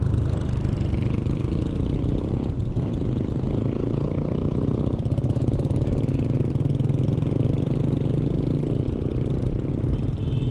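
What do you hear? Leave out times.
Steady rumble of wind on the microphone of a camera on a moving bicycle, mixed with street traffic and motor vehicle engines.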